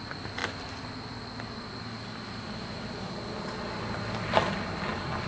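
A steady, high-pitched insect drone, with a minivan approaching up a driveway, its sound growing slowly louder. A sharp click comes about half a second in and a louder snap about four and a half seconds in.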